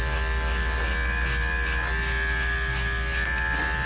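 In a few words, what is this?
hair clipper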